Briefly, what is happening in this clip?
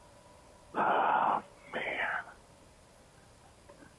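A man's voice.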